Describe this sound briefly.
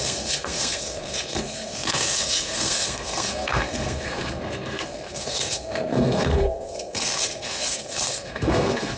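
Blocks of dyed, reformed gym chalk crushed and crumbled by hand into loose chalk powder: irregular crunching and crackling with soft gritty rubbing, and about four sharper crunches as pieces break apart.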